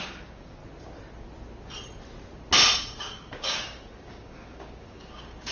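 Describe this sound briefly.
A loaded barbell dropped onto a rubber lifting platform.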